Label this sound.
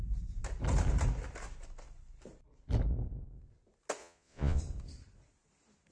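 impact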